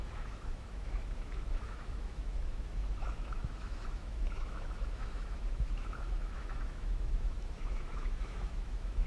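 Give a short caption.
Canoe paddle strokes in lake water.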